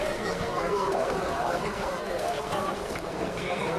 Poznan, Rusalka lake - children marathon
a children's running event. supporters and parents cheering the runners. moving towards the start line where boys run is about to begin. announcer nervously talking through a boom box. (sony d50)